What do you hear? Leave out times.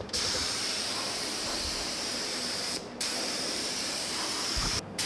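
A small touch-up spray gun on a compressed-air hose hissing as clear coat is sprayed.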